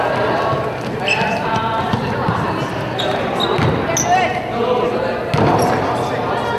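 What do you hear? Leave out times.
A basketball bouncing on a hardwood gym floor.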